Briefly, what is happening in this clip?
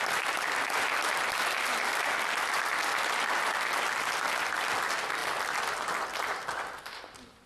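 Audience applauding.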